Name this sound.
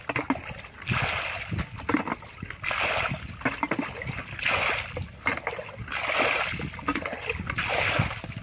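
water splashing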